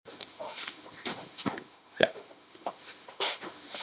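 Irregular clicks, knocks and rustles of a microphone being handled, setting in suddenly out of dead silence, with one sharper knock a little past the middle.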